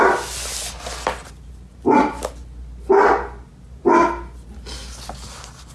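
A dog barking in the house: one bark, a pause, then three more barks about a second apart.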